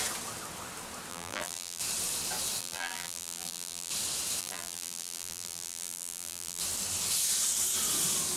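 Steaks sizzling on a hot grill while a metal spatula is scraped under them and they are flipped, its edge clicking sharply against the grill bars several times. Near the end the sizzle swells loudly as a freshly turned steak is pressed down onto the hot grates.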